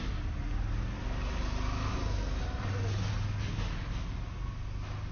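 A motor vehicle's engine running steadily with a low hum, growing a little louder about three seconds in.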